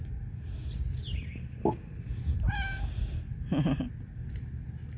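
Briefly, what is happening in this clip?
Siamese-type cat meowing several times in short, high-pitched calls.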